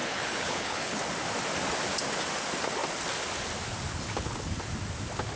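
Steady rush of water along the hull of a sailboat running downwind under spinnaker, mixed with wind buffeting the microphone, and a couple of faint clicks.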